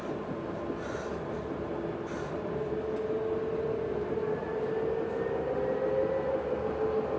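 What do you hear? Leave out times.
Ride noise inside a moving electric passenger train: a steady rumble with a motor whine that drifts slightly up and down in pitch, and a few faint light ticks.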